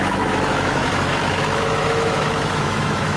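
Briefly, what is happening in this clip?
Stocka 3060 forklift's engine running as it drives about, changing pitch as engine speed varies.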